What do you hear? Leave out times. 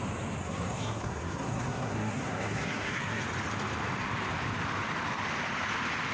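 Steady road traffic noise.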